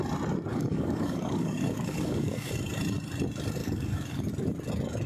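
Vehicle on the move: steady engine and road rumble, loud and low.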